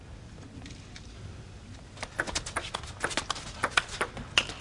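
Hushed hall for about two seconds, then a table tennis rally: the celluloid ball clicking sharply off the bats and the table in quick, irregular succession.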